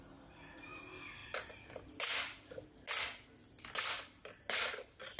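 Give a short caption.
An 8-inch SUP9 steel fighting knife chopping into a bamboo pole.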